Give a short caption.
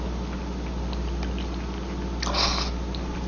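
Close-miked chewing and mouth sounds of a person eating curry and rice.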